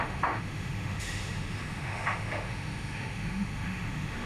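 Light metal clicks and taps as a steel bolt is handled and fitted through the holes of a steel mounting plate, a few scattered strikes with the sharpest near the end, over a steady low hum.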